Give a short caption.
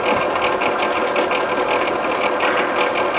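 Electric blower on a coal forge running steadily, a whir with a fast fine rattle.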